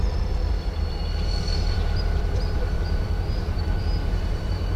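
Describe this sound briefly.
Distant diesel freight locomotive running as it approaches slowly, heard as a steady low rumble.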